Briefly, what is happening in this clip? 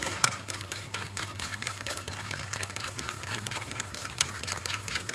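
Soapy foam fizzing and crackling as countless small bubbles pop: a dense, constant crackle with a few sharper single pops, over a steady low hum.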